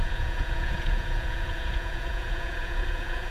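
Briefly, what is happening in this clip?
Rad Runner Plus electric bike under way.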